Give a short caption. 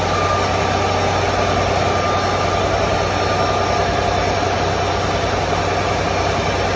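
Large marine diesel engines running steadily in a towboat's engine room: a constant low hum with a steady high whine on top.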